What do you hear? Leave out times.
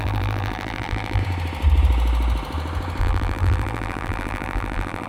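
Small engine idling close by with a rapid, even putter.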